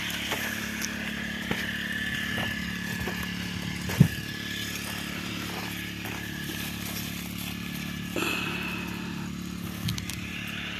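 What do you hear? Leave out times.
A motor running steadily in the background, a low hum with a faint high whine over it.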